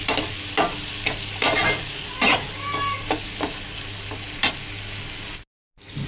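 Flat metal spatula stirring chopped onion and capsicum in a metal kadai, clinking and scraping against the pan at irregular intervals over a steady sizzle of the vegetables lightly frying in oil. The sound drops out for a moment near the end.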